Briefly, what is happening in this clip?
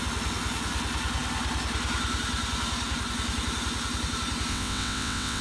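Engine-driven sawmill band saw running steadily, with an even engine pulse and a steady whine above it.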